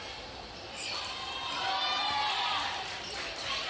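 A badminton rally in a large sports hall: shuttlecock hits and players' footwork on the court. In the middle comes a loud, drawn-out, high pitched sound, voice-like or squealing, rising and falling over about two seconds.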